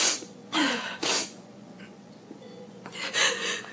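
A woman's audible breaths between sentences: three quick, sharp intakes of air in the first second and a half, and another longer breath about three seconds in.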